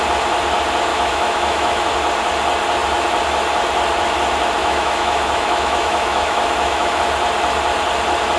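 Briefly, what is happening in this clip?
Film projector running: a steady mechanical whir with hiss and a low flutter, unchanging throughout.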